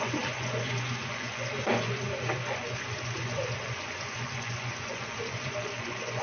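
Chicken afritada simmering and sizzling in a nonstick frying pan while a utensil stirs through the tomato sauce, with one sharp knock of the utensil against the pan about two seconds in.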